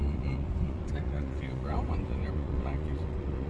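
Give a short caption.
Steady road noise and engine hum of a car driving, heard from inside the cabin.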